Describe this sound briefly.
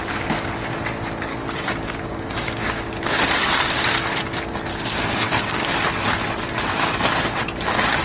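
Crumpled brown kraft packing paper crinkling and rustling in irregular bursts as it is handled and pulled around a long wrapped sword.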